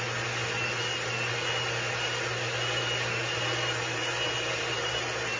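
Countertop jug blender running steadily, liquefying a fruit and vegetable smoothie: a constant motor drone with a faint high whine.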